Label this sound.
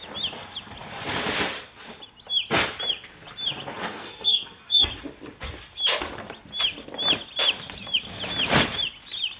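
chick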